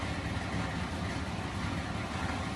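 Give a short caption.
Plastic grinding machine running steadily, a loud, constant mechanical drone with a dense hiss over a deep rumble.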